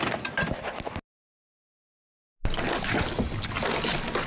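Short clicks and knocks of windsurf gear being handled, then the sound cuts out completely for about a second and a half. It comes back as choppy splashing water and wind noise with many small knocks.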